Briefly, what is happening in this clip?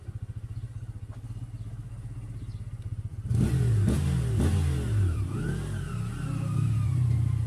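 Motorcycle engine running at low speed, its pitch rising and falling with the throttle.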